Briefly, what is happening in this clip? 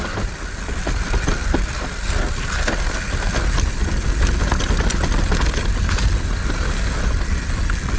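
Mountain bike ridden down a dirt trail: steady wind rumble on the helmet-camera microphone with tyre noise and a constant light rattle of the bike over rough ground.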